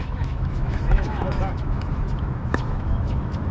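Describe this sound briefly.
Pickleball paddles hitting a plastic ball: a scatter of sharp pops through the whole stretch, from the rally on this court and from games on the neighbouring courts, with faint voices now and then.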